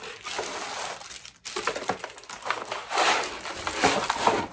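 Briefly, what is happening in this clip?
Cardboard box and plastic packaging of a flat iron being opened by hand: irregular rustling, crinkling and scraping.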